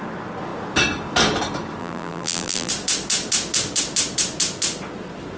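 Two knocks as an enamel teapot is set down on the gas hob's burner grate, then the hob's spark igniter clicking rapidly, about a dozen clicks at five a second, while the burner knob is held to light the gas. The clicking then stops.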